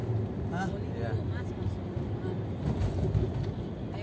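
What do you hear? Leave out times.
Steady engine and tyre noise inside a moving car at highway speed, with a constant low hum. A couple of low thumps stand out.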